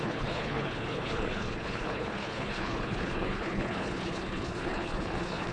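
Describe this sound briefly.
Piston-engined propeller aircraft flying past.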